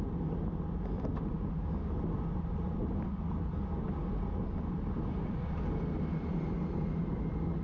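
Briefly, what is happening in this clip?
Steady wind rush on the microphone of a bike-mounted action camera, with the road bike travelling at about 45 km/h.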